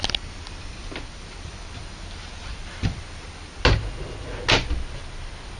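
A few sharp clicks and knocks at uneven intervals, the two loudest about three and a half and four and a half seconds in.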